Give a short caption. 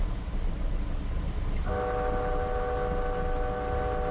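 P865 light rail car's horn sounding the grade-crossing signal, two long blasts, a short one and a final long one, each a steady chord of several notes. Underneath, the steady rumble of the car running over the rails.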